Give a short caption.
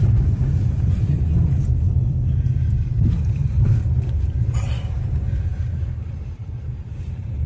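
Low rumble of a car's engine and tyres heard from inside the cabin while driving along a narrow lane.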